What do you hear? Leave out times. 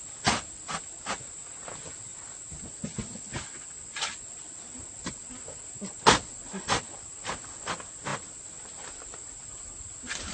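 A steady high-pitched insect trill.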